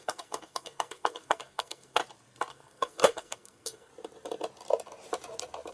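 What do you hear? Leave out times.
A hand screwdriver drives small screws through a metal drawer runner into a chipboard panel: a dense run of clicks, scrapes and rattles of metal.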